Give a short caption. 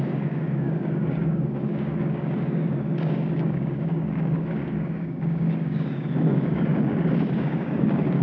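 Heavy bomber engines droning steadily on the soundtrack of WWII archive film, played through a hall's speakers, with several long whistles falling in pitch.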